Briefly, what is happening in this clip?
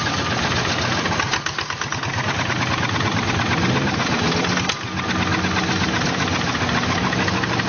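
Single-cylinder diesel engine of a race-modified walking tractor running loud through its open flared exhaust, mostly steady.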